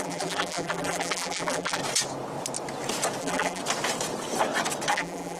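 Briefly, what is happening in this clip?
Plastic frunk trim and tray parts of a Tesla Model S being worked loose and handled: scattered clicks, knocks and rattles of plastic and fasteners.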